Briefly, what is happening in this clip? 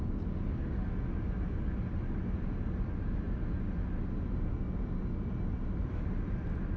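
Steady low drone of a ship's running machinery with faint steady whining tones over it. A couple of light clicks come from a small screwdriver on the screws of the detector's metal casing.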